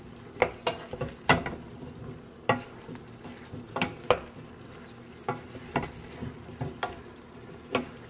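Wooden spoon stirring pork chunks and diced potatoes in a stainless steel pot, knocking against the pot irregularly, about one or two knocks a second, over the faint sizzle of the meat sautéing.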